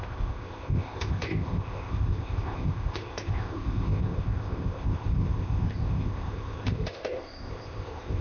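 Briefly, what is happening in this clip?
Scattered, irregular knocks of a small hammer tapping turned wooden spindles into holes around the rim of a wooden clock face. Under them runs a steady low rumble with a faint hum.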